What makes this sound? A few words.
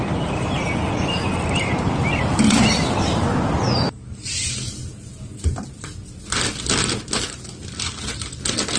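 cellophane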